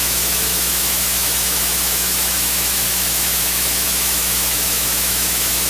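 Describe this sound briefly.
Steady hiss with a low electrical hum underneath and nothing else: the noise floor of the recording's audio feed.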